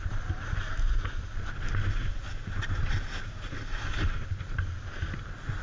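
Snowboard sliding and scraping through snow, its hiss swelling and fading with each turn, with a few short clicks of board chatter. Wind rumbles on the microphone underneath.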